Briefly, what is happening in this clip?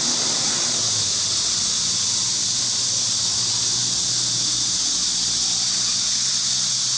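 Korean horse cicadas (Cryptotympana dubia) singing in a steady chorus, a continuous high-pitched buzzing hiss.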